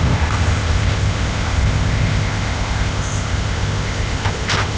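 Steady low rumble of a Boeing 777-300ER cabin before takeoff, with one sharp click near the end.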